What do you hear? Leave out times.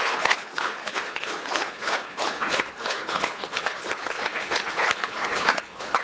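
Audience applauding: dense, steady clapping from many hands.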